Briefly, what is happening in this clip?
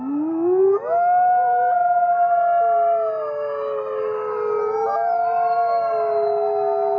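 Several dogs howling together in chorus, long held howls overlapping at different pitches and sliding up and down.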